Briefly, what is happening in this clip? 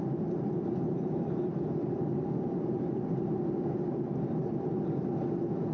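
Steady in-flight cabin drone of a Boeing 737-400, its CFM56-3 jet engines and the rush of air over the fuselage heard inside the cabin from a seat over the wing. The noise is even and unbroken, a low rumble with a steady hum in it.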